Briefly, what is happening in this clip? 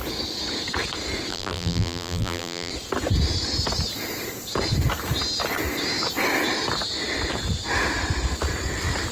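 Footsteps of a person walking outdoors: an irregular run of steps and scuffs.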